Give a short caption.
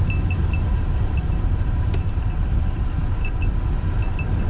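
Steady low rumble of wind on the microphone and tyre noise from a road bike coasting downhill on smooth asphalt.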